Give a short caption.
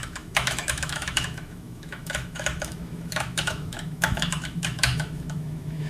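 Computer keyboard keystrokes: typing in quick irregular runs.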